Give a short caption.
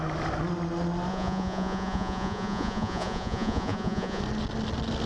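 Onboard sound of a Seven-type open-cockpit race car's engine under hard acceleration.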